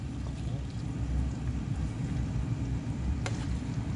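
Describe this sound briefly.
Spicy stir-fry of gopchang and vegetables sizzling in a nonstick frying pan on medium heat, over a steady low rumble. A wooden spoon knocks and scrapes against the pan now and then.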